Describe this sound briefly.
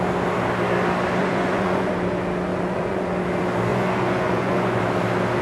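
Z-axis lift drive of an Atlas-1311 UV flatbed printer running steadily as the carriage beam lowers, a continuous mechanical hum.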